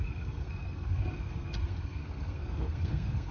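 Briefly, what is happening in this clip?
Dodge dually pickup's Cummins straight-six turbo-diesel running at low speed as it backs a heavy boat trailer down a launch ramp, a steady low rumble that swells and eases.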